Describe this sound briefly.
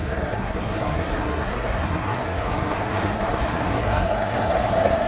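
WAP4 electric locomotive drawing a train along the platform, a steady rumble with a droning tone that grows louder as it passes close by.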